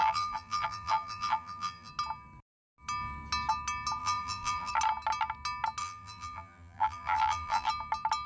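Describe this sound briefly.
A metal bell on a grazing water buffalo, clanking in irregular clusters of rapid strikes with short pauses between.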